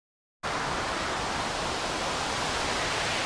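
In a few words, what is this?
wind and waves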